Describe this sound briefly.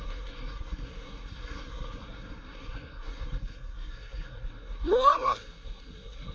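Wind buffeting the microphone over a steady wash of choppy sea water splashing against a stand-up paddleboard.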